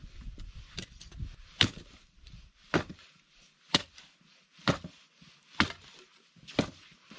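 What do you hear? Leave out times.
Hatchet chopping firewood into small, stove-sized pieces.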